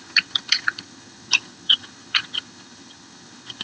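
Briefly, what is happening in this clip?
Keystrokes on a computer keyboard.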